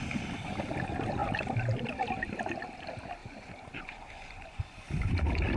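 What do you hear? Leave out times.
Scuba regulator exhaust bubbling as a diver breathes out underwater, heard through the camera housing.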